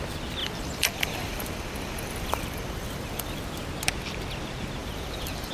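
Baitcasting rod and reel being handled: one sharp click about a second in, then a couple of faint ticks, over quiet outdoor background.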